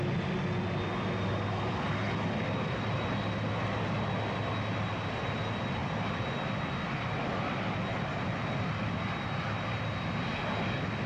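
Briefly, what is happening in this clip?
Boeing 767 jet engines running at high power: a loud, steady jet roar with a thin, high whine held at one pitch.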